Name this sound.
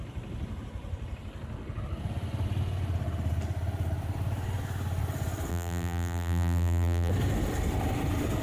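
motorcycle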